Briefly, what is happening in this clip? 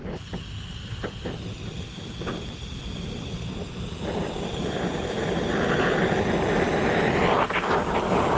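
Oxy-acetylene cutting torch flame hissing steadily as it heats a broken bolt in cast iron.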